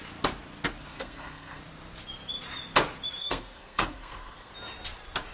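Hard plastic car door trim panel being pressed and knocked into place on the steel door, giving a series of about seven sharp knocks and clicks spread unevenly, the loudest about two and a half seconds in.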